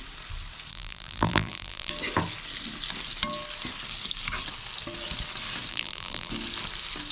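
Cubed potatoes sizzling as they fry in oil and ghee in a stainless steel kadai, with a metal spoon scraping and knocking against the pan as they are stirred.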